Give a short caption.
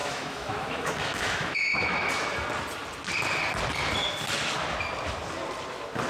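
Nohejbal ball being kicked, headed and bouncing on a wooden sports-hall floor: a series of sharp impacts that echo in the large hall.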